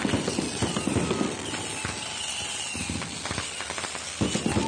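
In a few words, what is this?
fireworks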